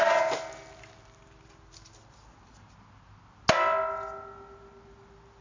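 A fabricated sheet-steel Stormbreaker replica axe striking a tree stump twice, about three and a half seconds apart. Each blow is a sharp clang followed by a metallic ringing of several tones, and the second ring lasts longer, over a second.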